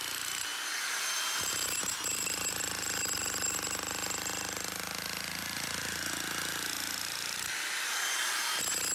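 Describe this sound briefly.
Corded electric demolition hammer with a pointed chisel bit hammering steadily into a concrete slab, breaking it up.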